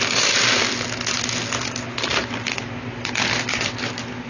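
Small plastic building bricks clicking and clattering against each other as they are picked through on a table, with a plastic parts bag crinkling in about the first second.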